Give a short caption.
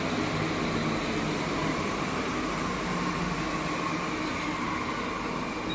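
Rubber-tyred Santiago Metro train pulling into an underground platform.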